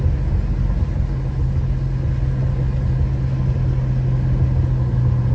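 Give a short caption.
Subaru driving along a wet road, heard from inside the car: a steady low rumble of tyres and engine.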